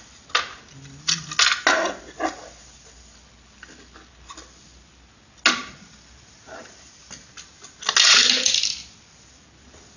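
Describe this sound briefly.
Hard plastic parts of an Infinuvo CleanMate robot vacuum's dustbin clicking, knocking and clattering as it is taken apart by hand. Scattered sharp clicks.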